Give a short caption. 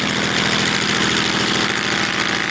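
Zlin Z-526F's inverted six-cylinder Walter M137A engine and propeller idling steadily on the ground during a pre-take-off engine check.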